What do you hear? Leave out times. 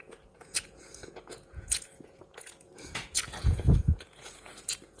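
Close-miked eating.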